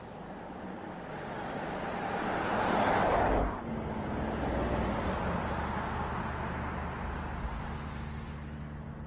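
2018 Mercedes-Benz S 560 Cabriolet's twin-turbo V8 driving toward and past: the engine and tyre noise build to a peak about three seconds in, drop sharply as the car goes by, and then trail away as it drives off. The sound cuts off near the end.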